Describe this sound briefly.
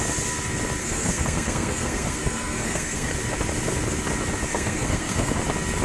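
Speedboat engine running steadily at cruising speed, with wind buffeting the microphone and water rushing past the hull.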